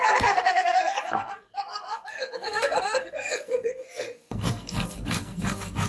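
A woman laughing heartily for a few seconds, then a rapid scratchy scraping of a tomato being grated on a metal box grater.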